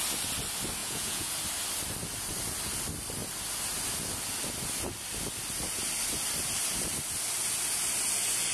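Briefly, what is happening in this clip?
Floodwater rushing in a swollen river, with wind buffeting the microphone: a steady, loud hiss.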